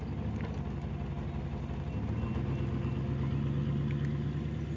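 Pickup truck engine running, then revving up about two seconds in as the truck pulls away.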